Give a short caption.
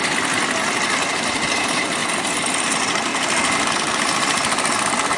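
The stern-mounted engines of an outrigger fishing boat running steadily with a fast, even rattling beat, over the hiss of surf.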